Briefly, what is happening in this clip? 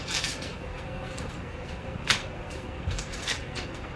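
Sporadic light clicks and taps.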